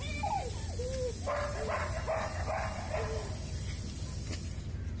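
A month-old puppy yapping and yelping: a few short pitched yelps, then a quick run of about five short yaps.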